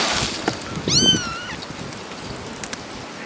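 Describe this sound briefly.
Very young kittens mewing.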